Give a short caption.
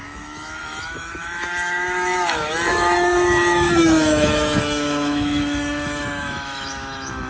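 The 20cc engine of a homemade RC profile plane running in flight.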